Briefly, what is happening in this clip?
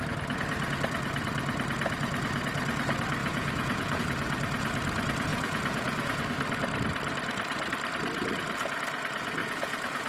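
Single-cylinder diesel engine of a Kubota RT155 walking tractor running hard under load with a rapid, even chugging as it hauls a loaded trailer up a muddy bank.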